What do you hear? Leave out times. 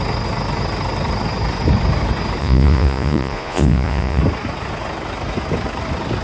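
Scania G490 tipper truck's diesel engine idling steadily.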